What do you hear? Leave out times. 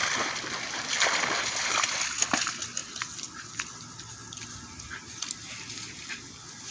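A German shepherd puppy splashing and wading through shallow muddy water, in two bouts.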